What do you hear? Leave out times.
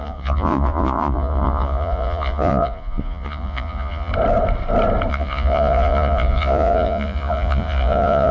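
Muffled underwater sound picked up by a camera held below the surface: a continuous low rumble of moving water with gurgling and sloshing, and scattered short knocks.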